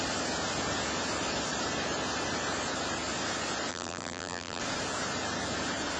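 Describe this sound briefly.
High-pressure water jets of a one-arm touchless automatic car wash spraying a minivan, a loud, steady hiss of water.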